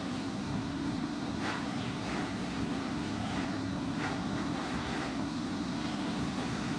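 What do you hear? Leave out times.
Gas-engine-driven spray rig running steadily, with the hiss of cleaning spray from the wand.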